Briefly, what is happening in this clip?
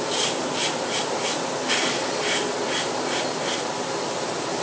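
Gillette Red Tip double-edge safety razor with a new Persona blade, scraping through lathered stubble in a run of about ten short, quick strokes. It pauses.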